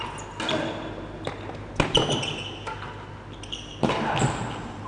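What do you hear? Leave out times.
A real tennis rally: the solid ball struck by rackets and rebounding off the court's walls, floor and penthouse roof.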